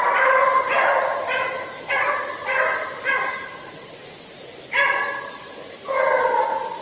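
Beagle hounds baying in a string of short calls, about two a second, giving tongue as they run a rabbit's trail; they pause for about a second past the middle, then start again.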